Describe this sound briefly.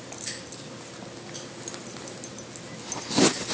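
Brussels Griffon / Shih Tzu–miniature poodle mix puppies play-fighting on carpet: faint scattered clicks and scuffling.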